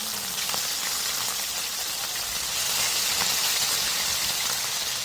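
Slices of homemade pork luncheon meat sizzling in hot oil in a frying pan over high heat: a steady hiss with scattered small crackles.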